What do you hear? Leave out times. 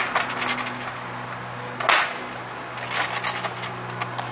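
AK airsoft rifle firing sharp, snapping shots.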